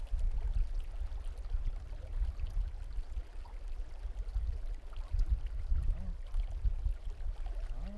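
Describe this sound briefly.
Wind buffeting the microphone in an uneven low rumble, over the running of a small meadow creek.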